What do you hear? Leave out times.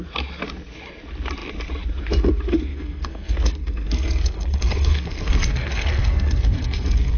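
Wind buffeting the microphone and trail noise from moving along a dirt forest path.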